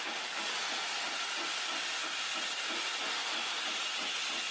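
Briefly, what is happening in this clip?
Steam locomotive approaching under power: its exhaust chuffs in a steady rhythm that grows louder as it nears, with a hiss of steam.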